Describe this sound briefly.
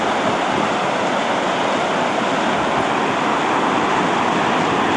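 Ocean surf breaking and washing up a sandy beach.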